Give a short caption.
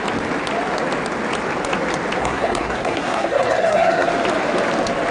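A large audience giving a standing ovation: many hands clapping steadily at once.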